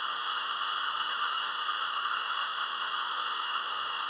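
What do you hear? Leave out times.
High-speed air-turbine dental handpiece running steadily, a high whine over a hiss, as its bur sections the front of a horizontally impacted lower wisdom tooth.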